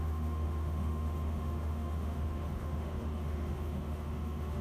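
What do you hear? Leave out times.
Land Rover Series 3's 2.25-litre four-cylinder petrol engine running on the road through its newly fitted exhaust, a steady low drone with road noise, dipping briefly a few times.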